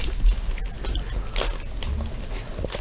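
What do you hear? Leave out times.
Black plastic wrapper around a trading card being torn open and crinkled by gloved hands: faint irregular crackling and small rips.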